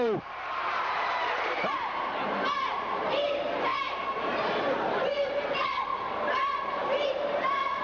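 High-school cheerleading squad chanting a cheer in unison, short shouted syllables in a steady rhythm, over crowd noise echoing in a gym.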